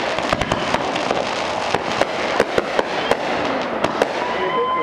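Aerial fireworks display: many sharp bangs and pops at uneven intervals as shells burst, over a continuous noisy rumble of crackle. A steady high tone joins in near the end.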